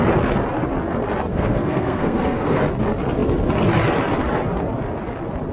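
A car driving slowly on a wet, puddled road: a steady rumble and hiss of tyres on water with wind buffeting, a little louder about three and a half seconds in.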